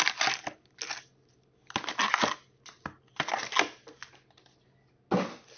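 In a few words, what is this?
card pack wrapper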